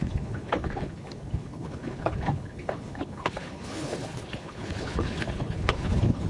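Small waves lapping and slapping against the hull of a small open boat in a series of short irregular splashes, with wind rumbling on the microphone that grows stronger near the end.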